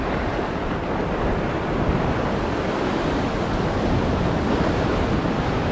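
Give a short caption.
Ocean surf breaking and washing over a rocky shoreline: a steady rush of water.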